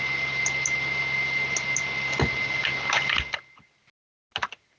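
Scattered sharp clicks of a computer keyboard, with a quick run of them a little past the middle and two more about a second later, over a steady hiss with a faint high whine that cuts off after about three and a half seconds.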